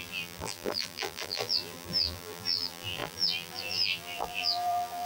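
Two baby chicks peeping: faint, short, high-pitched peeps that slide downward, repeated two or three times a second. A few sharp clicks come about a second in.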